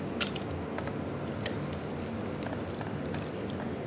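Lemon halves squeezed in a hinged handheld citrus press: quiet wet squishing with a few light clicks of the press.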